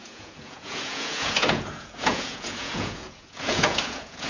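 Gear being shoved and scraped into the packed cargo space of a pickup truck: several scraping, sliding and bumping noises, a few of them with a sharper knock.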